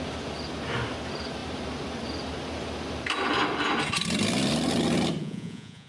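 Jaguar 2.4-litre twin-cam inline-six running on an engine stand on its first start after a top-end rebuild, run only briefly because it shows no oil pressure. About three seconds in it gets louder and revs up with a rising pitch for about two seconds. It is then shut off and runs down to quiet near the end.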